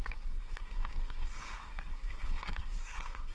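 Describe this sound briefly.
Mountain bike riding over a rough trail: wind rumbling on the microphone, tyre noise and many sharp clicks and rattles from the bike over bumps.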